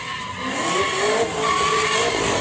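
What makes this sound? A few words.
car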